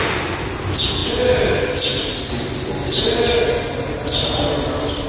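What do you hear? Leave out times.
A bird chirping repeatedly.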